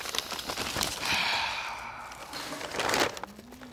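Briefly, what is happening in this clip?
Brown kraft packing paper and bubble wrap crinkling and rustling, with many small crackles, as a brake caliper is unwrapped by hand.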